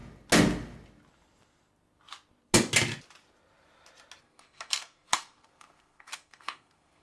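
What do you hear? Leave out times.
Pistol shots fired in a small bathroom, each ringing on briefly.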